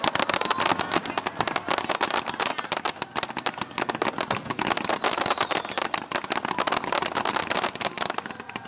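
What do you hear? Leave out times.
Fireworks going off in a dense barrage: a rapid, unbroken string of bangs and crackles from many shells bursting at once, easing slightly a few times before picking up again.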